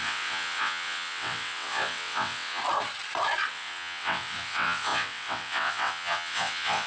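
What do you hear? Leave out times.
Minced meat, onions and spices frying in a pan with a steady sizzle, while a metal spoon stirs and scrapes, clinking and knocking against the pan.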